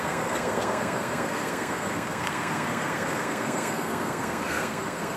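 Steady street traffic noise: the even rumble of vehicles running on a city road.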